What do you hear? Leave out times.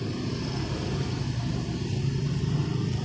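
Steady low motor hum, like a motor vehicle running in the background, with faint handling of the cardboard printer box and its plastic wrap.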